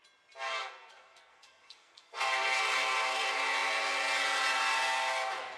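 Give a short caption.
Railroad crossing bells ringing steadily while an oncoming CSX freight train led by an SD70ACe diesel sounds its horn in the grade-crossing pattern: long, long, short, long, with the last blast the loudest. After the horn stops, the locomotives pass close by with a heavy rumble of engines and wheels.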